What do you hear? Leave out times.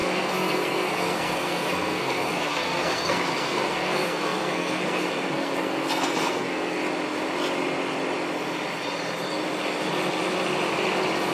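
Bobcat E10 mini excavator running steadily while it digs sand, its hydraulics working the arm and bucket.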